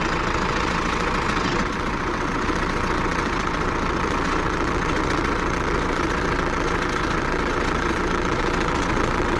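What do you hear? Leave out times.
Zetor Forterra 150 HD tractor's four-cylinder diesel engine idling steadily.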